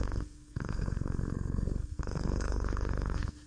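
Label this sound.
cat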